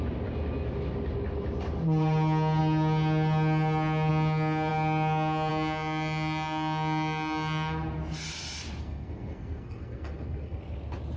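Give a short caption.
GM EMD G22UB diesel locomotive pulling a ballast train past, its Wabco E2 air horn sounding three blasts.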